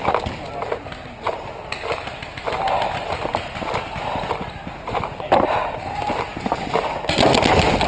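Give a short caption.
Footsteps and gear rattle as a paintball player moves across the field, with faint voices.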